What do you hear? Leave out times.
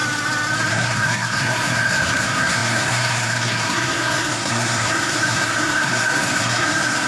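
Chevrolet small-block V8 with a thumper cam and dual exhaust, idling steadily.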